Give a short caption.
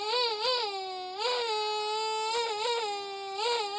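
A high-pitched, wavering, cry-like voice held without a break, its pitch swooping up and down, from the soundtrack of a children's alphabet video.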